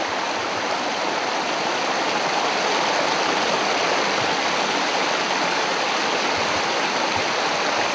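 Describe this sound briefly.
Rocky stream running over stones and small cascades: a steady, unbroken rush of water.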